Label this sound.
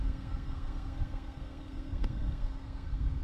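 wind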